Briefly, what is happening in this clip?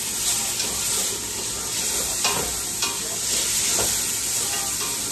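Sliced onions, tomatoes and peppers sizzling in hot oil in a stainless steel pot while being stirred with a spatula, which scrapes and knocks against the pot now and then.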